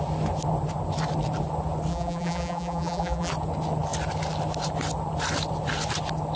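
Glossy slime squeezed and kneaded by hand, giving faint sticky clicks and pops that come thicker in the second half, over a steady low hum.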